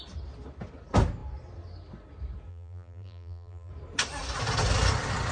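A single sharp bang about a second in, then the Mercedes Sprinter van's engine starts about four seconds in and keeps running with a steady low rumble.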